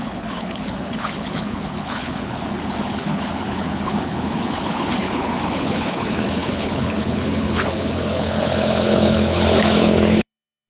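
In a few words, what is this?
engine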